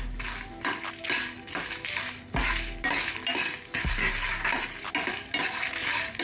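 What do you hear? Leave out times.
A metal ladle stirring and scraping dry lentils, peanuts and dried red chillies around an aluminium pan as they roast on a low flame.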